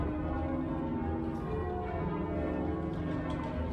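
Ring of eight church bells being change-rung, heard from the ringing chamber beneath them: a steady, continuous run of overlapping bell strikes. The bells have newly designed clappers, fitted so they ring a little brighter.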